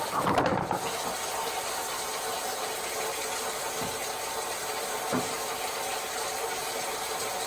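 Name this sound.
drain jetter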